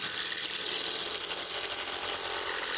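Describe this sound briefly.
Handheld laser distance meter beeping.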